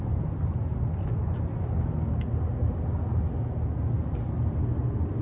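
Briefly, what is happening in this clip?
A steady, high-pitched chorus of insects, a continuous shrill drone, over a low steady rumble.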